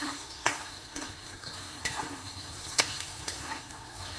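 Flat metal spatula scraping and clinking against a steel kadhai as chopped onion and curry leaves are stir-fried in oil, over a soft frying sizzle. Several sharp clinks about a second apart.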